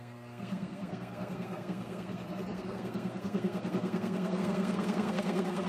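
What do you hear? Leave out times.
Grizzly G1007 mill/drill running with a steady motor hum.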